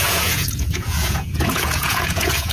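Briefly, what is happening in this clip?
Water poured from a plastic dipper into a metal pot of frogs being rinsed, splashing and sloshing, broken by a few short pauses between pours.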